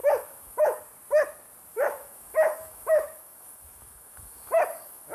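A dog barking repeatedly in short, evenly spaced barks, about two a second, with a pause of a second or so in the middle.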